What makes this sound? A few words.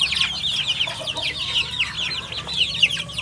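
chick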